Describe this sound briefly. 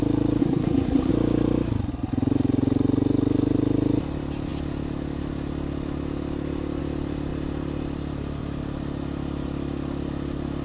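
KTM 500 EXC-F single-cylinder four-stroke dirt bike engine running steadily at riding speed.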